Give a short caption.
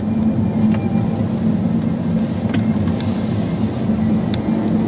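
A car being driven.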